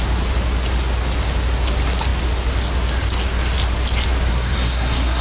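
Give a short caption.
Black bears moving through dry forest litter: faint, scattered crackles and rustles of their steps over a steady low hum.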